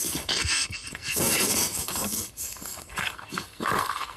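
A person drinking from a large plastic water bottle, gulping, with several short breathy exhales.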